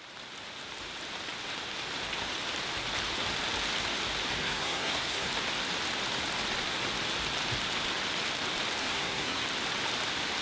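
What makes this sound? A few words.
rain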